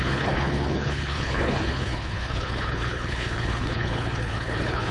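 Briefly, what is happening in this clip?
Suzuki GSX-R1000 K7's inline-four engine running on the move.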